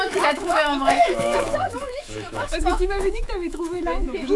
Saint-Léon-sur-Vézère, France - Les oeufs de St Leon
zoom h4 + couple ORTF superlux
16 April 2017